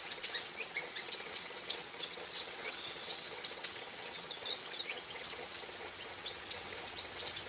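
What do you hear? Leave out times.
Many brief, high chirps and calls of small finches over a steady hiss of water from a sprinkler.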